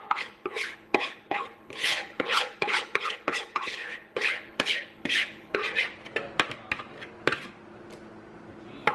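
A spoon scraping thick cornbread batter out of a mixing bowl into a glass baking dish, in quick repeated strokes, two or three a second. The scraping stops about seven and a half seconds in, followed by a couple of sharp clicks.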